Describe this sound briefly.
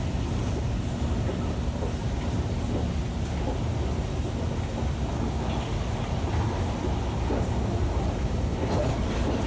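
Kawasaki Heavy Industries C151 metro train heard from inside the car, running through a tunnel: a steady, heavy rumble of wheels on rail.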